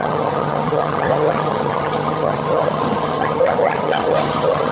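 A quick run of short, rising squeaky animal calls, several a second and busiest in the middle, over a faint steady hum.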